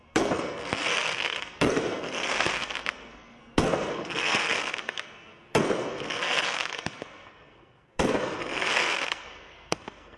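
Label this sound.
fireworks cake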